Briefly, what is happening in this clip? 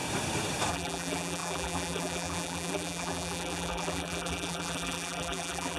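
Water-powered up-and-down frame sawmill from 1796 running: the wooden saw frame clatters in a steady rhythm as the blade cuts pine, over the constant rush of water driving the mill.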